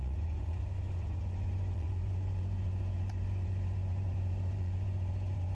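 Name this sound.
utility vehicle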